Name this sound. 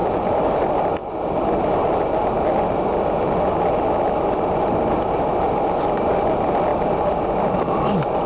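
vehicle engine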